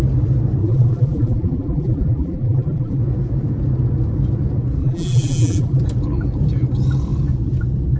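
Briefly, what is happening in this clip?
Steady low rumble of a car moving, engine and road noise heard from inside the cabin.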